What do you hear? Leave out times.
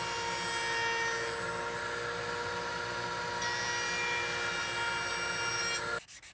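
A router table runs, chamfering the edge of a walnut board fed past the bit: a steady motor whine with cutting noise, which cuts off abruptly.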